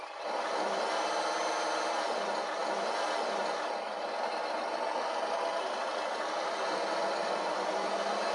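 GT Power entry-level RC truck sound module playing its simulated truck engine through its small speaker at full throttle. It is a steady, loud engine drone that comes in about half a second in. The drive motor is unplugged, so only the speaker's engine sound is heard.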